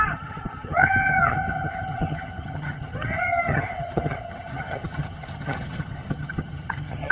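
Horses galloping on turf toward the listener, their hoofbeats coming as scattered thuds that thin out as they slow. Over them come three high calls that rise and then fall in pitch, the loudest about half a second in.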